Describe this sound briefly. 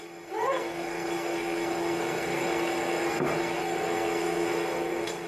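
Steady hum of a running appliance with several held tones.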